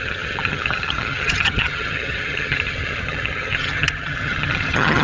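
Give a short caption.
Muffled sound from a camera held under river water.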